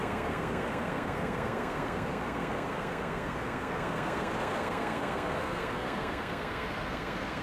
Zandvoort-Aan-Zee, Nederlands - The sea
The sea at Strandreservaat Noordzand.